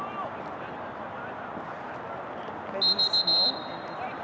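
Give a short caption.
Referee's whistle.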